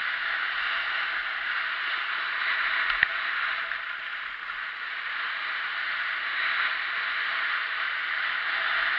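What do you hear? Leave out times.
Skis running fast down a hard-packed piste.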